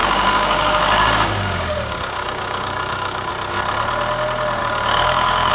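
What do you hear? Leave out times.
Tractor engine idling and revving up and down again and again, with short dips in between.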